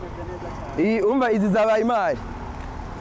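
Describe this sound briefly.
A man speaking close to the microphone in two short phrases, with a pause between them, over steady low background noise.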